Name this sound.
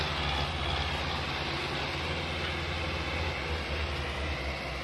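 tractor engine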